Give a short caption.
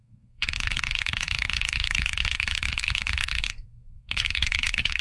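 Typing on a Keydous NJ87 Pro tenkeyless mechanical keyboard with Kailh Box Coffee switches and PBT keycaps.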